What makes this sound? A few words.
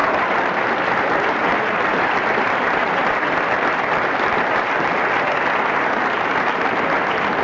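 applause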